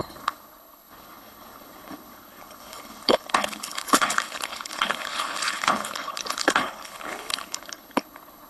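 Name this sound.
car tyre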